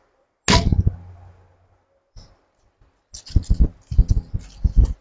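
A single sharp knock about half a second in, followed by footsteps walking over the ground.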